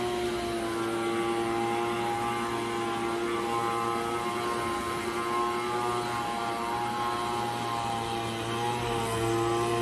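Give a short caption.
Air blower running steadily: a continuous fan drone with a strong low hum and a whine of several steady tones.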